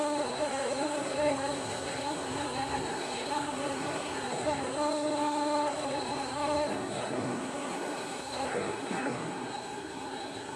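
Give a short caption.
Laminating line machinery running: a steady mechanical drone with several held tones and a faintly pulsing hum.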